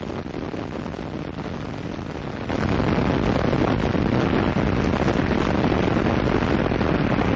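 Space Shuttle Columbia's rocket engines during ascent: a steady, noisy roar from the solid rocket boosters and main engines. It steps up and gets louder about two and a half seconds in.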